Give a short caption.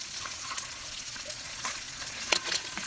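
Cut mud crab pieces sizzling as they are stir-fried in hot oil and garlic in a metal wok, with a steady hiss. A spatula scrapes and clacks against the wok and the crab shells.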